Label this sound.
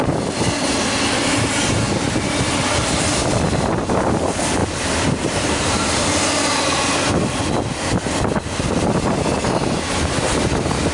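freight train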